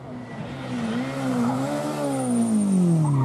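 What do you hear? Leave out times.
Rally car engines revving hard, their pitch climbing and dropping again and again with gear changes and lifts off the throttle, across several cars in turn.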